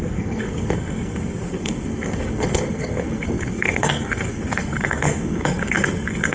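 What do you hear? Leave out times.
A cat crunching dry kibble.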